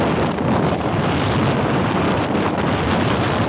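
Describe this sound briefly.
Wind buffeting the microphone of a camera on a moving motorcycle, a steady loud rush with no clear engine tone through it.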